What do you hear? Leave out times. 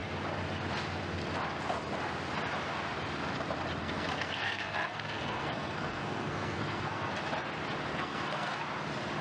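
Komatsu PC490 long-front demolition excavator running steadily while its attachment tears at the building, with constant crashing and clattering of falling masonry and rubble.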